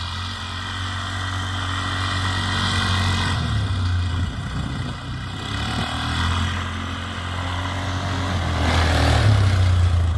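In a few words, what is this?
ATV engine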